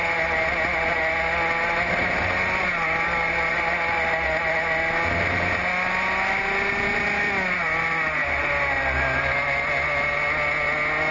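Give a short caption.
Racing kart's engine heard close up from the kart itself, its pitch climbing on the straights and dropping away into the corners, over and over through the lap.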